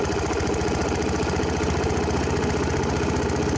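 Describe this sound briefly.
Homemade boat motor built from a 12.5 hp Briggs & Stratton single-cylinder lawnmower engine, running steadily under load as it pushes the boat. It is swinging a bigger propeller, which the owner thinks may be a little much for this engine.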